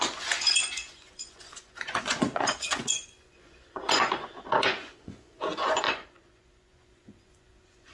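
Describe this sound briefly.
Steel chisels and punches of a three-piece set clinking and rattling against each other as they are handled and unpacked. Irregular clicks and short bursts of handling noise.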